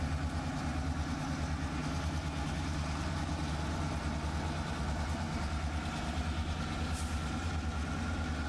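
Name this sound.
diesel locomotive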